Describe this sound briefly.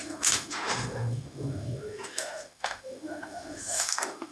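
Photocards and clear plastic binder sleeves being handled.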